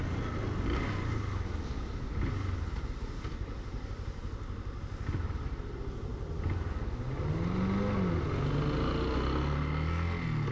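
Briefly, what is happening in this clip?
Motorcycle engine running while riding in traffic.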